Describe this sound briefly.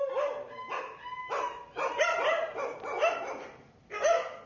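Two-week-old Kanni (Chippiparai) puppies crying: a run of high-pitched yelps and whines.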